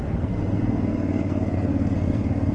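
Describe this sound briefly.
KTM 950 Adventure's V-twin engine pulling steadily as the bike rides along a gravel track.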